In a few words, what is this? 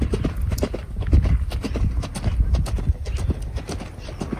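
horse hooves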